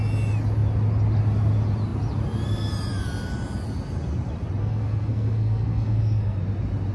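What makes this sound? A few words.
outdoor ambience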